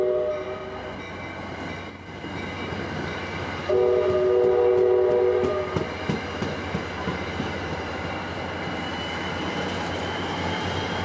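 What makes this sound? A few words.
train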